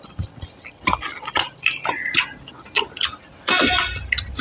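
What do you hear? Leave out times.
Close-up eating sounds of people eating mutton curry and rice with their hands: chewing, lip smacks and many scattered small clicks.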